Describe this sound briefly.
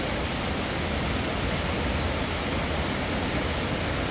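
Stream rushing over rocks and small cascades in a narrow gorge: a loud, steady rush of water that never lets up.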